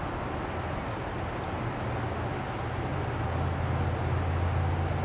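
Steady low hum under an even hiss: the air-handling blowers of an inflated fabric sports dome running.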